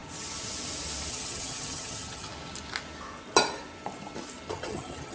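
A spoon stirring thick batter in a stainless steel bowl, with a sharp clink of the spoon against the steel bowl about two thirds of the way through and a few lighter taps around it. A steady hiss lasts about two seconds near the start.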